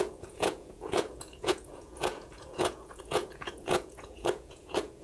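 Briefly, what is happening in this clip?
Close-miked eating sounds: a person chewing crunchy food.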